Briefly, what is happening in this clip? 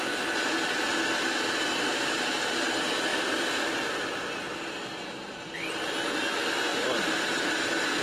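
Ridgid 300 power pipe threader's electric motor running steadily, turning the threaded pipe in its chuck while Teflon tape is wrapped onto the fresh threads.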